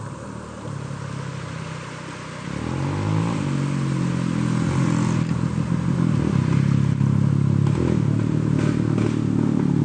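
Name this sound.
vehicle engine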